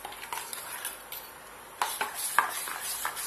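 Steel spoon stirring and scraping a thick curd-and-gram-flour batter in a stainless-steel bowl, with light clinks of spoon against bowl and a brief pause in the middle.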